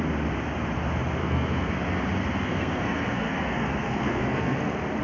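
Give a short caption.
Road traffic at a town roundabout: a steady rumble of car engines and tyres as cars drive round.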